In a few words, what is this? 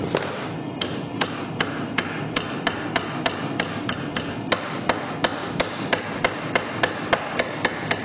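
hammer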